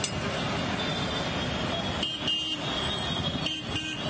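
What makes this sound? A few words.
traffic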